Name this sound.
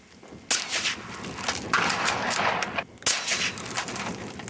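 rifle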